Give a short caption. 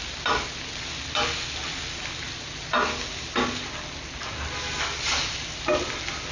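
Metal spatula scraping and clacking against a flat tawa griddle while diced liver is stirred and fried, over a steady sizzle.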